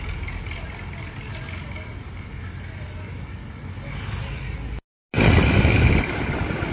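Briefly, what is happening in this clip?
Tractor diesel engine running steadily as the tractor drives away, its low hum growing fainter. After a sudden cut, louder tractor engine and road traffic noise from close behind a moving tractor, with a short loud burst just after the cut.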